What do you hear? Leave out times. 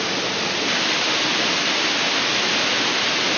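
Waterfall rushing.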